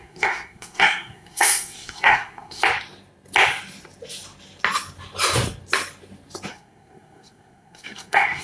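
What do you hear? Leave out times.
Kitchen knife cutting squash into cubes on a wooden cutting board.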